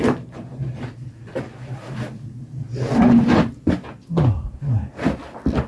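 Irregular short knocks and scrapes, the loudest about three seconds in.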